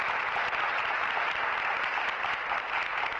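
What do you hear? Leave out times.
Theatre audience applauding.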